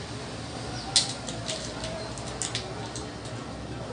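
A few sharp clicks and taps of small hard objects being handled on a worktable. The loudest comes about a second in, and a quick pair follows a little past the middle.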